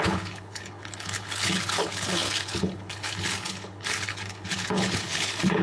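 Plastic packaging crinkling and rustling as a power adapter brick is pulled from its box and unwrapped, in irregular bursts, with a few light knocks on the desk.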